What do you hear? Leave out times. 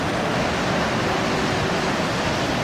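Steady rush of heavy ocean surf breaking, mixed with wind noise on the microphone.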